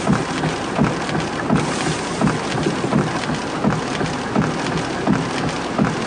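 A car's windshield wipers sweeping in rain, a short thump about every 0.7 s as the blades turn, over the steady hiss of rain and wet traffic.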